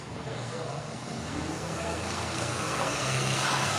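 A low, steady motor hum that grows slowly louder.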